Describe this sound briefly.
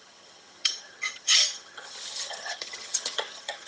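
Ferro rod being struck with a folding knife's blade to throw sparks onto fatwood shavings.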